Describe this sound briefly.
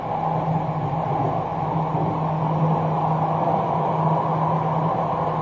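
Jakarta MRT train heard from inside the carriage while running on the elevated track: a steady rumble of wheels and running noise.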